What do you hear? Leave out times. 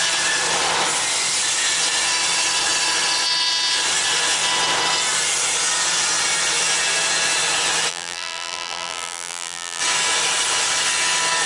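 5-axis CNC router spindle milling wood.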